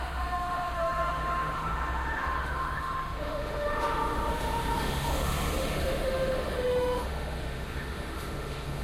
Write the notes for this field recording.
Small town, Traffic sound, Walking in the temple